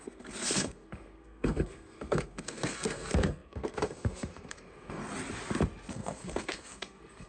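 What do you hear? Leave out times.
Albums and small boxed items being slotted and shuffled into a cardboard box by hand.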